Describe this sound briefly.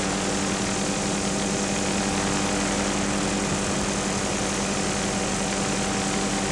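Steady drone of the aircraft filming from the air: its engine holds several constant pitches over an even rushing hiss.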